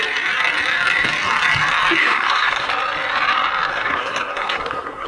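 Small toy roulette wheel spinning, its ball rolling round the track with a steady rattling whirr, ending in a short clatter near the end as the ball drops into a pocket.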